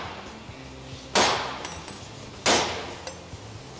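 Allison 1000 rotating clutch housing smacked down onto a steel workbench three times, about a second and a half apart, each a sharp metallic bang that rings out briefly. The blows knock the clutch piston stack loose from the housing.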